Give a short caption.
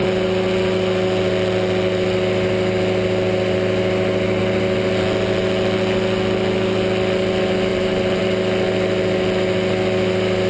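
Powered parachute's engine and propeller running steadily in flight: an even drone at one pitch, without revving up or down.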